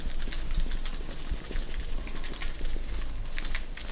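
Dry spice rub shaken from a shaker bottle onto a raw pork butt: a quick, irregular run of light ticks as the bottle rattles and the granules patter onto the meat.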